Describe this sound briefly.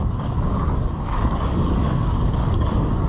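Wind buffeting an action camera's microphone during a downhill ski run, mixed with skis sliding over the snow.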